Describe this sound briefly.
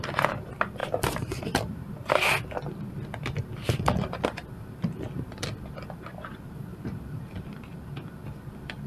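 Silicone pop-it Tetris puzzle pieces handled and set down on a hard plastic grid tray: scattered soft clicks and taps at irregular intervals.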